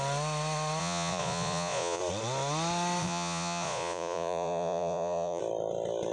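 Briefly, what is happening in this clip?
New West 628 two-stroke chainsaw revving up and dropping back again and again, with longer stretches held at full speed while it cuts through felled sengon logs.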